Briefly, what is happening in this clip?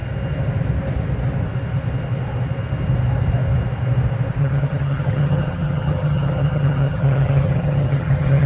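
A vehicle ferry's engine running, a steady low drone with a steady higher hum over it.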